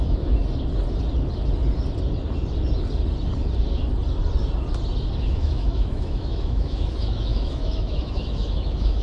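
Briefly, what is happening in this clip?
Outdoor street ambience: a steady low rumble with small birds chirping throughout.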